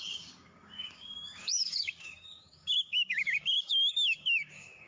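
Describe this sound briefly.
Oriental magpie-robin singing.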